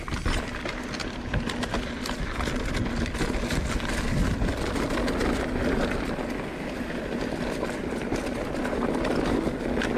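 Mountain bike riding over a dry dirt trail strewn with leaves and twigs: continuous tyre and wind noise with frequent small rattles and knocks from the bike over the rough ground.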